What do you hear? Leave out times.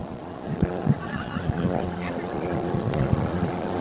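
A steady engine drone with several held low tones that swells and fades slightly, over the open-air noise of a soccer field.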